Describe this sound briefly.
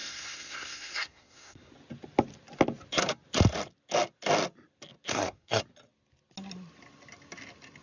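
Hand tools on the metal parts of a rusty cut-off saw being taken apart.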